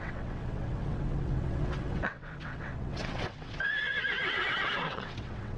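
A horse whinnying: one high, quavering call about four seconds in that lasts about a second and a half. Before it a steady low hum runs on the soundtrack and stops about two seconds in.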